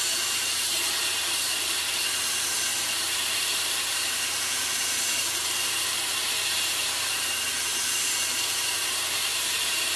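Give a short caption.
Belt grinder grinding a steel blank cut from a saw blade, pressed against the abrasive belt to shape it to a marked outline: a steady harsh hiss over the motor's hum.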